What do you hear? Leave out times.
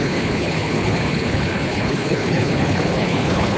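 Engines of double-decker buses idling, a steady low engine hum over a constant noise.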